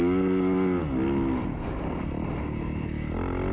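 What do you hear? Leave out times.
Yamaha YZ450F four-stroke single-cylinder dirt bike ridden through soft dune sand, the engine revving up and dropping back over and over as the throttle is opened and closed.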